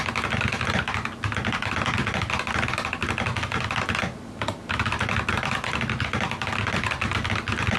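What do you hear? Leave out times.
Steady fast typing on an NK65 Entry Edition mechanical keyboard with Gazzew Boba U4T 62g tactile switches lubed with Tribosys 3203 and MT3 keycaps, picked up by a camera microphone. It is a dense stream of keystroke clacks broken by a few short pauses.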